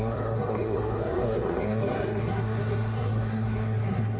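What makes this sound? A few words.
train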